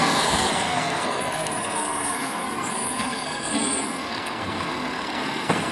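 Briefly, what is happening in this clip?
2005 Iveco Acco garbage truck's diesel engine running as it drives off down the street.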